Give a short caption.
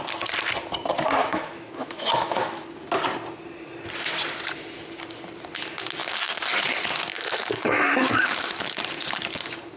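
Plastic shrink-wrap and card-pack wrappers crinkling and tearing in irregular bursts as trading card packs are opened, with cards rustling and sliding in the hands.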